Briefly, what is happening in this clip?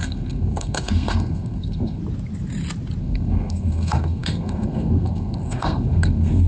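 Whittling knife paring thin shavings from a small wooden block: faint, crisp snicks and scrapes of the blade through the wood.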